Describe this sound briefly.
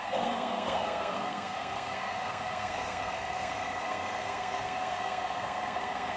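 Assembled wood lathe switching on and running with a steady motor whine while a drill bit in the tailstock chuck bores into the spinning mahogany vase blank.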